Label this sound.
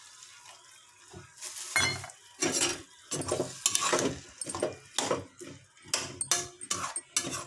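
spatula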